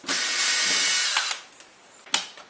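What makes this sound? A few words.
electric screwdriver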